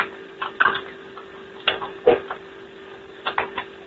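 Fox terrier eating dry food from a plastic bowl: irregular crunches and clicks of chewing and of kibble knocking the bowl, the loudest a little over two seconds in. A faint steady hum runs underneath.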